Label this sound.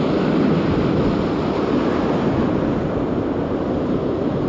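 ocean surf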